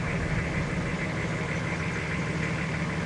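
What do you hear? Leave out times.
An engine idling steadily with an even, unchanging hum.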